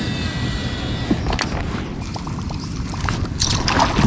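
Water lapping and trickling against a kayak hull, with a few sharp clicks and knocks scattered through.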